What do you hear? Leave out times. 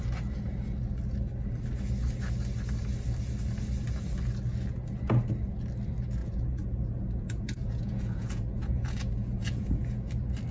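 Cloth pad rubbing conservation wax onto a small metal artifact, with light handling noise in two longer stretches.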